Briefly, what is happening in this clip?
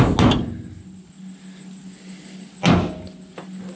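Hammer blows seating a seal in a double-cardan drive shaft joint: two quick runs of three or four taps.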